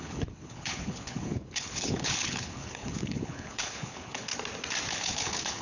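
Shoes stepping and scuffing on gritty asphalt: a run of irregular sharp scrapes and clicks over a low rumbling noise.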